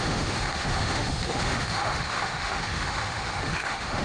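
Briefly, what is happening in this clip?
Electric mountain bike climbing a rough, rocky track: tyres crunching over stones and the bike rattling, with many small knocks over a steady rumble and a faint steady whine.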